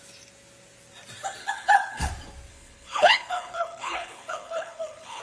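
A person laughing in high-pitched, broken bursts, starting a little under one and a half seconds in, with a low thump partway through. A faint steady hum runs underneath.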